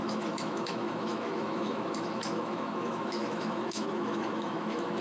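A cat drinking at a bathtub faucet spout: faint, irregular wet ticks of lapping and drips, about two a second, over a steady faint hiss, with one louder tick about four seconds in.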